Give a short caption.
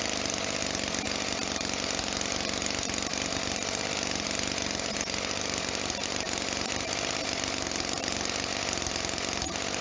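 Enjomor Whippet 10cc single-cylinder side-valve glow-plug engine running steadily on glow fuel.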